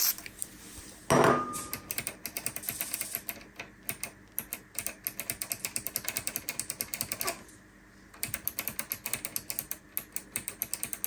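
A small front-panel push-button switch, the tone defeat button of a NAD C 740 receiver, clicked rapidly over and over to work freshly sprayed contact cleaner into its oxidised contacts, which had been crackling when switched. A single sharp knock is the loudest sound, about a second in.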